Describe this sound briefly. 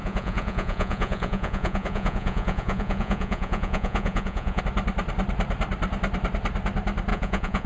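Steam traction engine working under load as it pulls a plow.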